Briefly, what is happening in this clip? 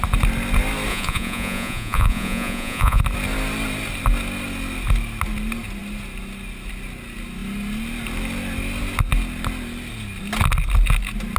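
Can-Am 500 XT ATV engine revving up and falling back over and over as it climbs a rough forest trail, with sharp knocks as the machine jolts over roots and rocks.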